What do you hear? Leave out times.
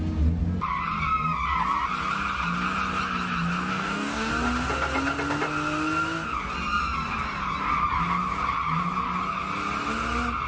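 BMW E36 drifting.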